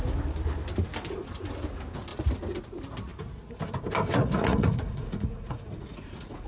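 Racing pigeons cooing in a small wooden loft, with a brief cluster of sharp noises about halfway through.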